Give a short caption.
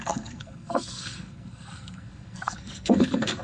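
Fishing boat at sea: water sloshing against the hull over a steady low rumble.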